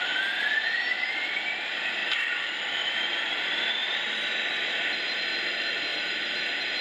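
Lionel Vision Line Union Pacific Big Boy O scale model locomotive's sound system playing its startup sequence: a steady hiss with the dynamo's whine rising in pitch for about five seconds, then holding steady.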